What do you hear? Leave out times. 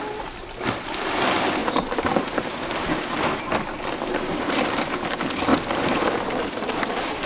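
Fan-palm leaves rustling and crackling as they are handled and laid as roof thatch.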